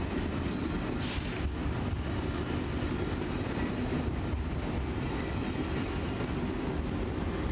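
Thalys high-speed electric train standing at the platform, giving a loud steady low rumble. A short hiss of air comes about a second in, and a steady hum joins near the end.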